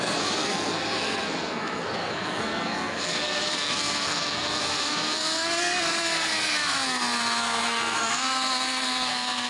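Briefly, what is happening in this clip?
A 1:10-scale Fazer RC car's motor revving as it drives.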